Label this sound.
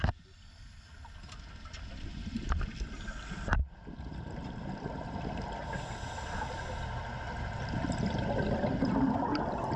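water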